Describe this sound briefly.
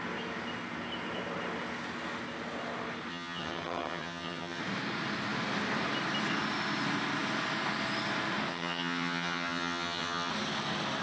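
Tracked hydraulic excavator's diesel engine running steadily.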